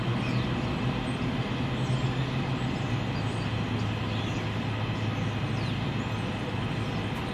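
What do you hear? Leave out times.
Kinkisharyo P3010 light-rail car standing at the platform with its doors open, its onboard equipment running with a steady low hum. A few short faint high chirps come through over it.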